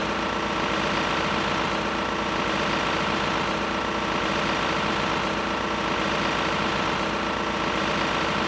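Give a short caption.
An engine idling steadily: a constant hum with several steady tones and no change in level.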